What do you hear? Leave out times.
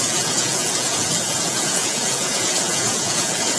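Heavy rain pouring steadily in a storm, an even hiss with no let-up.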